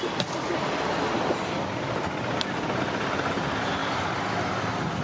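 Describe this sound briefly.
Steady roadside traffic noise, with a few sharp clicks.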